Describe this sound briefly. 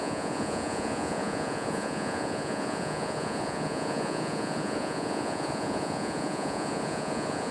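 Indoor skydiving wind tunnel running: a loud, steady roar of rushing air and fans, with a steady low hum of several held tones beneath it.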